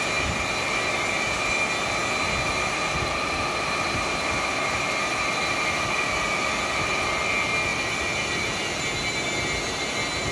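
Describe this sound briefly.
Floor-type horizontal boring mill running, its boring bar machining the large bore of a cast housing.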